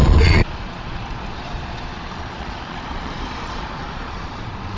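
A loud low rumble cut off abruptly about half a second in, followed by the faint, steady noise of a car on the move, heard from inside the car.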